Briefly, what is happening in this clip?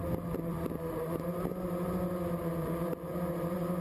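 Steady, loud hum of a small remote-controlled aircraft's motors.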